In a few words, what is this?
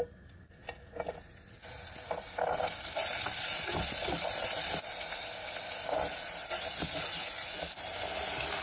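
frying food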